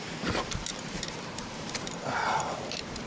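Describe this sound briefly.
Scrambling and handling noise as someone climbs down rocks holding a rope and a fly rod: rustling clothing and gear, scuffs and small knocks over a steady noisy background.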